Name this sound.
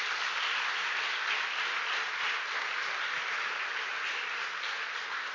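audience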